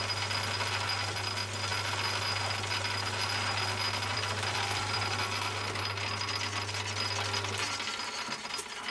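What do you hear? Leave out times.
Myford ML7 lathe running at low speed, turning a paint tin loaded with nuts, bolts and bar ends that clank and rattle continuously against the tin as they churn the Hammerite paint; the clanking is the sign that the paint is mixed.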